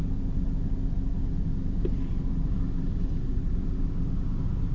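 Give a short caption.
Steady low rumble of a car moving slowly over a dirt road, heard from inside the cabin.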